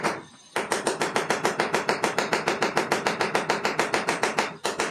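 Fast, even ratcheting clicks, about eight a second with a short pause just under a second in, as a screw is driven to fasten a clamp holding flexible electrical conduit to the wall.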